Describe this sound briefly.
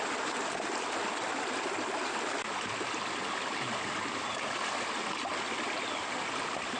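Shallow stream running over rocks, a steady rushing of water, with a few brief splashes as stones are moved in the water.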